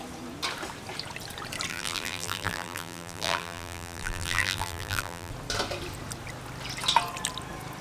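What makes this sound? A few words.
water splashing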